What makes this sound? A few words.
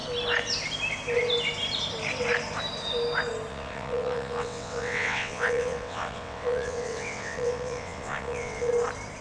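frog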